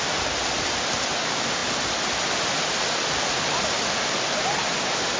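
Steady rushing of flowing stream water, an even, unbroken hiss.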